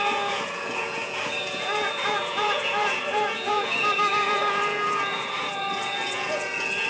Zagreb, the art of noise in Gunduliceva - against the devastation of Varsavska street
small instruments producing a lot of noise in demonstrations against the devastation of the public pedestrian zone in Varsavska street, center of town